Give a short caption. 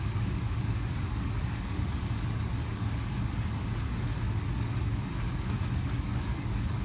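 Steady low rumble and hum of a Boeing 777 taxiing with its engines near idle, heard inside the passenger cabin.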